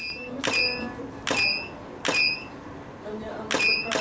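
A camera shutter firing studio flashes four times, each click followed by a short high beep from the Profoto strobes signalling they have recharged.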